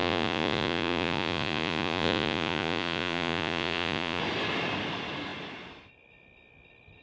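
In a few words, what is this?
freight train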